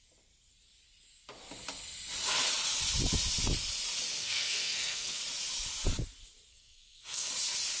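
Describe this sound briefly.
Compressed-air blow gun hissing in four long blasts with short breaks between them, blowing metal drill shavings out of freshly drilled holes before riveting.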